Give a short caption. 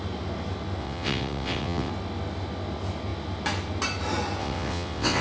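Metal kitchen utensil knocking and scraping against metal cooking pots.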